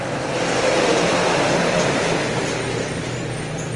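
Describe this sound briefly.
Road traffic noise.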